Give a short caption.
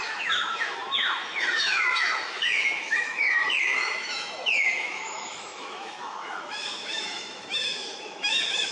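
Many high chirping calls, each sweeping down in pitch.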